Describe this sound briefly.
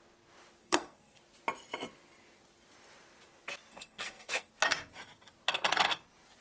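Irregular clinks, knocks and scrapes of steel workpieces and tools being handled on a steel bench, with a faint steady hum underneath.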